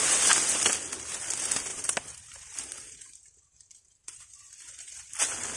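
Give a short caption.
Dry grass and marsh vegetation rustling and crunching underfoot as someone walks through a shallow, waterlogged grassy patch.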